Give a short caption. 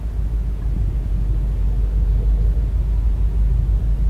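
Low rumble of wind buffeting the microphone, mixed with a freight train of autorack cars rolling past at a distance.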